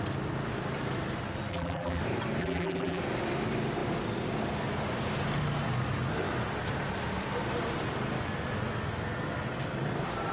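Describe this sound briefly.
Street traffic noise: motor vehicle engines running and passing, under a steady hiss.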